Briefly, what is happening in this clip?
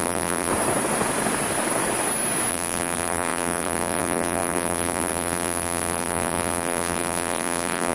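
Coast Guard rescue helicopter heard from aboard.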